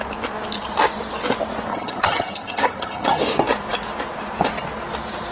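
Eating at a metal tray: a wooden spoon and fork tap and scrape on the tray while food is chewed, heard as a handful of scattered clicks, the sharpest about one and a half seconds in.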